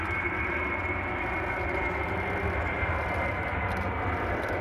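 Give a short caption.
Boeing 747-400's four jet engines at takeoff power: a loud, steady jet noise with a high whine that sinks slightly in pitch.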